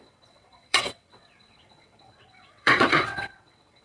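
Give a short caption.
A spoon clicking and scraping against a plate and a plastic cup in scattered light taps.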